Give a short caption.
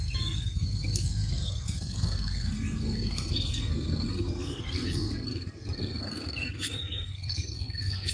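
Birds chirping in short repeated calls over an insect's steady high trill that stops and starts.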